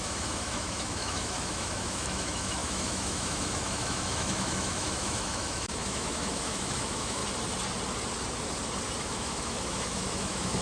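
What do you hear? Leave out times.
Tractor-driven threshing machine running under load, its tractor engine and spinning threshing drum making a steady, loud mechanical din as bundles of dry crop stalks are fed in.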